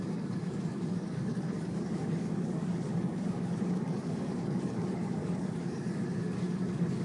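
Steady low rumble of a car's road and engine noise heard from inside the moving vehicle.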